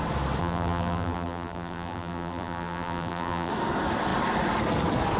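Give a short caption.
A slow freight train rolling past: a diesel locomotive's engine running with a steady low drone over the rumble of freight cars on the rails.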